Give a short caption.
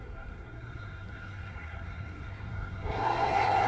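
Intermodal freight train at about 60 mph, led by an AC44C6M with a Nathan K5LA five-chime horn.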